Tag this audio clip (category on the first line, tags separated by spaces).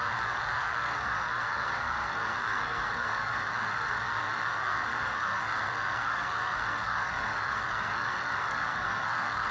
Sound effects > Other mechanisms, engines, machines
IDM Industry Working Machinery